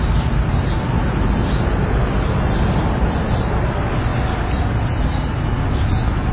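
Small birds chirping in short high notes, a couple a second, over a steady low rumble. The sound cuts out for an instant near the end.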